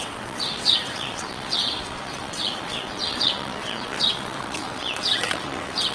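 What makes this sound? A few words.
bird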